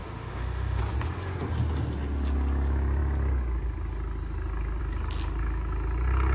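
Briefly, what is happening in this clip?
Proton Suprima S's 1.6-litre turbocharged four-cylinder engine running through a newly fitted modified downpipe and exhaust, revved in place in several blips with a deep exhaust note.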